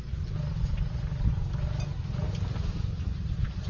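Wind buffeting the microphone as a steady, fluttering low rumble, with a few faint clinks of utensils on plates.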